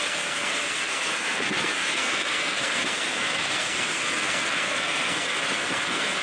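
Strong, gusty wind rushing over the microphone in the inflow close to a tornado, with a few brief knocks about two seconds in. The sound cuts off suddenly near the end.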